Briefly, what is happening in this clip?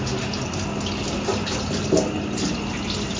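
Kitchen tap running into a stainless steel sink while leafy greens are rinsed under the stream.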